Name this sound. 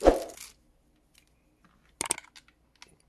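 plastic bag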